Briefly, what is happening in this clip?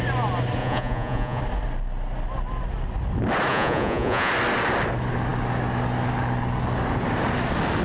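Single-engine propeller plane droning steadily, heard from inside the cabin while climbing to jump altitude.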